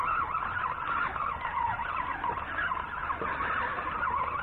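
Spinning fishing reel being wound in against a small hooked fish, a faint wavering whine that rises and falls with the cranking over a low rumble.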